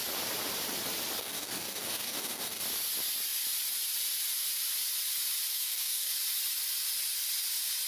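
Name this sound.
compressed air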